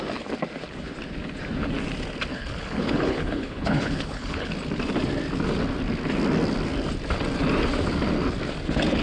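Mountain bike riding fast over a dirt trail: tyres rolling on dirt with rattles from the bike and a few sharp knocks, and wind on the microphone.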